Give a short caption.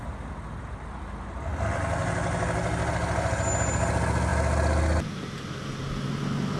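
Pickup truck engines revving and running across several abrupt cuts.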